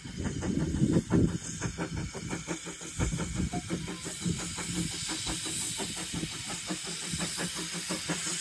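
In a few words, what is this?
steam locomotive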